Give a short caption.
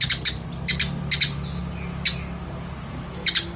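Eurasian tree sparrow giving rapid, harsh chattering bursts.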